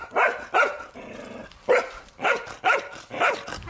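A dog barking: about seven short barks, a quick run of three and then a run of four.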